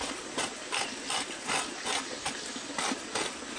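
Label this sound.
hand tool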